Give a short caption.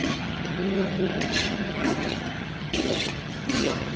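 Metal spoon scraping and clinking against the inside of a metal pan as cooked filling is scraped out into a ceramic bowl.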